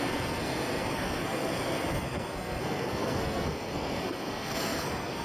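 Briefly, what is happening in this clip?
Sea surf breaking on a pebbly beach and washing back, swelling and easing with each wave, with wind blowing on the microphone.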